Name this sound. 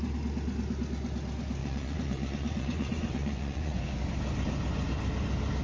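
truck engine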